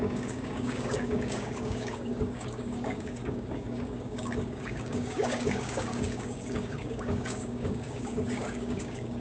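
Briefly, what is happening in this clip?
Maytag wringer washer agitating a load: soapy water sloshing and churning in the tub over a steady mechanical hum.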